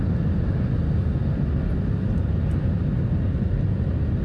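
Steady low rumble of a jet airliner in flight, heard inside the passenger cabin: engine and airflow noise.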